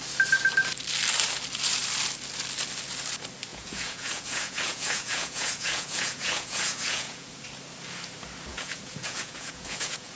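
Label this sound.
dough rolling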